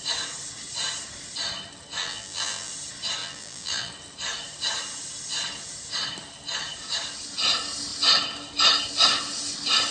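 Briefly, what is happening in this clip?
Worthington Simpson steam-driven reciprocating boiler feed pump running.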